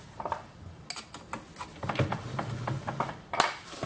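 Small metallic clinks and knocks, a dozen or so irregular ones, the loudest about three and a half seconds in, as hands handle the metal parts of a lathe and its belt-driven tool post grinder, with no motor running.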